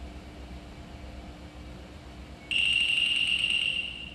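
Recorded frog call played from an amphibian exhibit's speaker: a loud, steady high-pitched call starts about two-thirds of the way in and lasts about a second and a half, over a low room hum.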